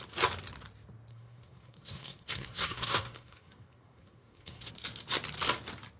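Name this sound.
card pack wrapper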